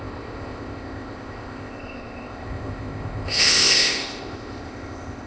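Diesel engine of a Siemens Desiro VT642 diesel multiple unit running with a steady low hum. About three and a half seconds in comes a short, loud hiss of released compressed air.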